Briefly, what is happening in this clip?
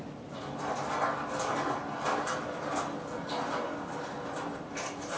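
Water pouring in a thin stream from the spout of a small Yixing clay teapot and splashing onto the tea tray. This is the rinse of the Pu-erh leaves being poured away.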